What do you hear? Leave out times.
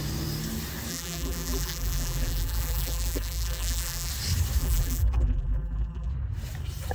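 A few short knocks and scuffles.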